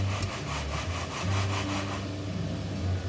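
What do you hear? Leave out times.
Straightedge screed bar dragged back and forth across wet concrete to level it, a repeated gritty scraping.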